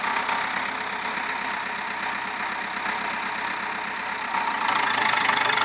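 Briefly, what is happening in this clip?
Zetor 7211 tractor's diesel engine running under load as it pushes snow with a rear-mounted bucket. The engine note changes abruptly several times.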